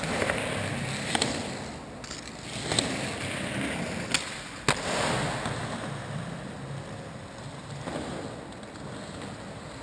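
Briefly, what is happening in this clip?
Skateboard wheels rolling over concrete, swelling and fading as the board rides up and down the ramps.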